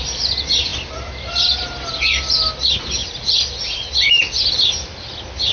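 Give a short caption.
Aviary birds chirping busily: many short, high chirps throughout.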